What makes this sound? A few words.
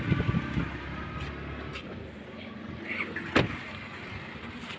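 car door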